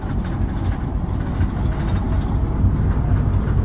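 Diesel locomotive engine running with a steady low rumble as the locomotive moves past.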